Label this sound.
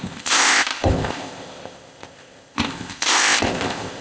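firework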